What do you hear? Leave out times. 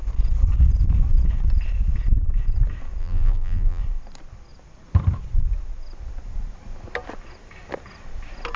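Metal climbing sticks and tree stand knocking and clicking as they are handled and strapped together with bungee cords.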